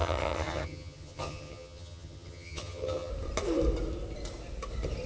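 Badminton doubles rally on an indoor court: a few sharp racket hits on the shuttlecock, with short squeaks from players' shoes on the court floor.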